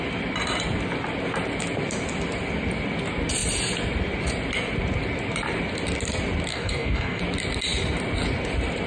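Eating by hand: shrimp being peeled and eaten with small clicks and crackles of shell, and a short wet sucking slurp about three and a half seconds in as a shrimp is sucked at the lips, over a steady background hiss.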